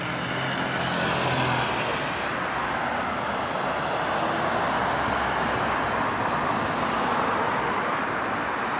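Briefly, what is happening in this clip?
Road traffic passing close by.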